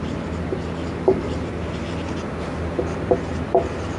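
Marker pen writing on a whiteboard: about five short, sharp strokes of the tip on the board, over a steady low hum.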